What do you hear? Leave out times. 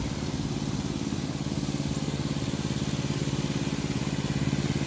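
Go-kart's small gas engine being driven, with the throttle opening and closing in repeated surges with short drops between.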